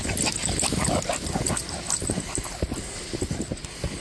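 Footsteps crunching through fresh, deep snow, several uneven steps in quick succession.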